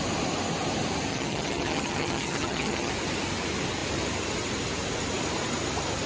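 Creek in flood: fast, muddy water rushing steadily across and around a washed-out dirt road crossing.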